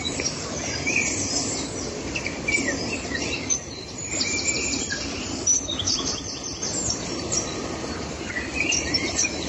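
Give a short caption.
Birds chirping outdoors: many short high calls, scattered and overlapping, over a faint steady background hiss.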